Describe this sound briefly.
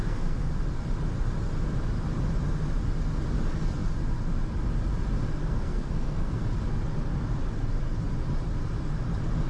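A car driving on a rain-wet road, heard from inside the cabin: a steady low rumble of engine and tyres with a light hiss from the wet asphalt.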